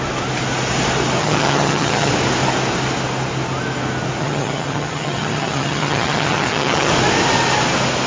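Open-sea ambience: a steady rush of waves and wind, swelling a little about one and a half seconds in and again near the end, over a constant low hum.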